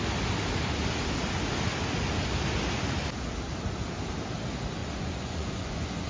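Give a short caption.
Flash-flooded mountain river rushing.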